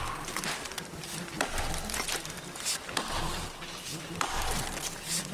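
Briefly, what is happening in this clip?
Hatchet chopping branches off a downed tree.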